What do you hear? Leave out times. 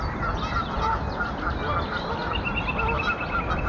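Geese honking: scattered calls.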